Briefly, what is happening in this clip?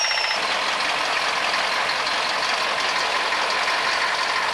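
Scania 143 heavy-haulage tractor unit's V8 diesel running steadily at low speed, with a whining note held over the engine.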